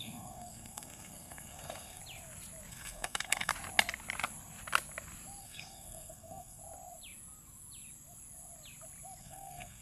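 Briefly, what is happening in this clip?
Outdoor rural ambience: a bird chirping over and over in short calls, with a steady high hiss behind it. Scattered sharp clicks and knocks come through.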